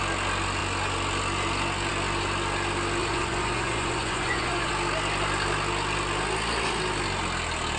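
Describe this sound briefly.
Swaraj tractor's diesel engine running steadily at low speed while pulling a train of loaded trolleys.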